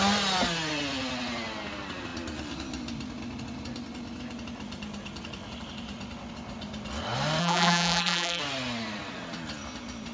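Chainsaw engine idling. It is revved at the very start, sinks back to idle, and is revved again about seven seconds in before falling back.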